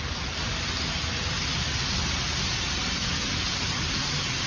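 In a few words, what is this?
model train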